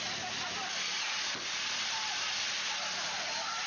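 Water cannon firing a high-pressure jet of water: a steady rushing hiss over a low engine hum, with people shouting through it.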